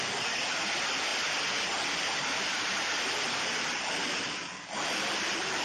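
Monster truck engine run hard as the truck drives across the arena, a very loud dense rushing noise with no clear engine note. It drops briefly about four and a half seconds in, then surges straight back.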